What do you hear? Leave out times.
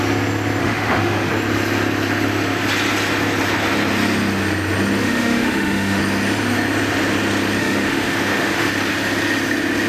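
Caterpillar 345B L excavator's diesel engine running steadily under load as the bucket digs through demolition debris, with crunching and clattering of broken concrete and wood.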